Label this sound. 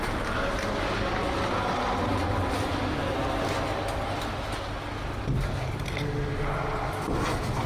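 knocks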